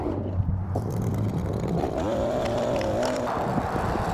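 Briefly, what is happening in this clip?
Small gas engine of a handheld lawn edger running at high speed, its pitch wavering up and down as the blade works along a sidewalk edge.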